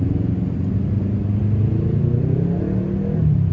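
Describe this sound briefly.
Motorcycle engine running in stop-and-go traffic, revving up and easing off several times as it pulls away and slows, over a steady rumble of surrounding traffic.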